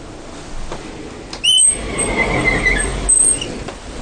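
Louvered wooden bifold closet door being opened, its hinges or track rollers giving a sharp high squeak about halfway through, then a thin whine and scraping. A second louder squeak comes near the end.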